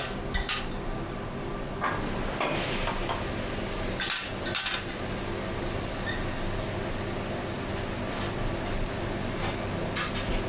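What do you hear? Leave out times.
Restaurant kitchen working sounds during service.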